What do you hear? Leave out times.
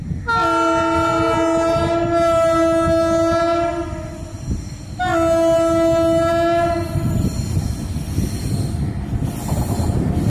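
WAP7 electric locomotive sounding its multi-tone horn in two long blasts.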